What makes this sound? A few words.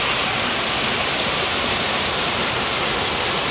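waterfall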